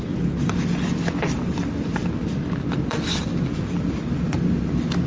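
Trading cards handled and slid through the hands: faint flicks and rustles of card against card, with one sharp card snap about three seconds in, over a low steady hum.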